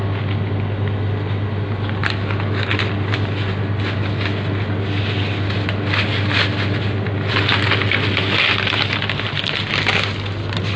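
Thin plastic carrier bag and a plastic snack packet of papad crinkling and rustling as the packet is bagged, in scattered crackles that grow busiest about two-thirds of the way through. A steady low hum runs underneath.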